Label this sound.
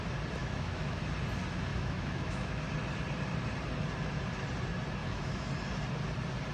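diesel train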